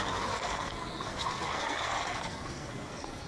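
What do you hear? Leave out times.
Shallow river water sloshing and lapping right at the microphone, stirred by a crocodile moving up to the camera.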